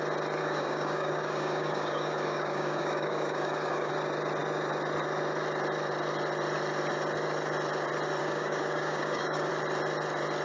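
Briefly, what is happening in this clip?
Steady, unchanging engine-like hum of a radio-controlled model DUKW amphibious truck under way on the water, heard from on board the model.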